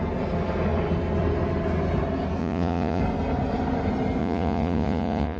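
Helicopter flying overhead: a steady drone of rotor and engine. The sound becomes slightly quieter and duller about five seconds in.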